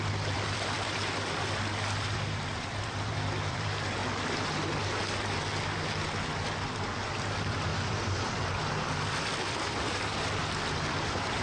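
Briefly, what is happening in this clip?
A ship's engines humming low and steady across the water, over the wash of waves and wind.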